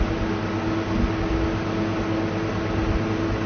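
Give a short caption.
A steady machine hum, like a fan or small motor running, with a constant low tone over an even hiss.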